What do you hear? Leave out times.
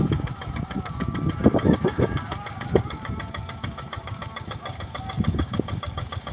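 Yanmar TF65R single-cylinder diesel engine on a Quick Impala two-wheel hand tractor, running steadily under load while ploughing a wet rice paddy, with an even rapid beat of firing strokes.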